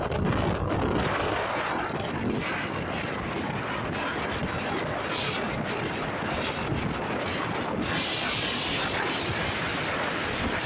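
Small motorcycle engine running at road speed, nearly buried under heavy wind rush on the microphone, which grows brighter and louder near the end.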